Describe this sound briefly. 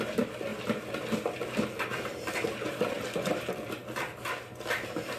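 Wire balloon whisk beating flour into chocolate cake batter in a bowl.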